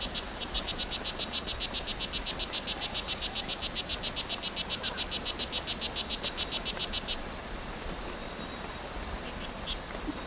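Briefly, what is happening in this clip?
Strawberry poison dart frog (Oophaga pumilio) calling: a rapid, even train of short high buzzing chirps, delivered in bouts that lengthen and grow louder.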